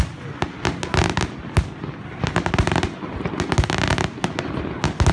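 Aerial fireworks shells bursting: a rapid, irregular string of sharp bangs, several a second and often in close clusters.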